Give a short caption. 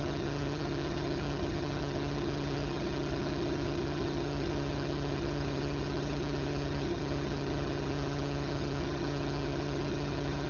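1965 Owens generator's engine running steadily at a constant speed, fuelled by a mix of oxyhydrogen (HHO) and compressed hydrogen gas.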